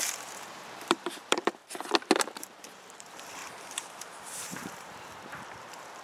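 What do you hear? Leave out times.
Handling noise from a plywood pochade box being fitted onto a tripod.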